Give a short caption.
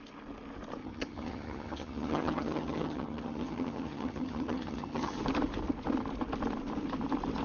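Mountain bike rolling along a dirt trail: tyres running over earth, leaves and stones, with a steady rolling noise and many small knocks and rattles from the bike.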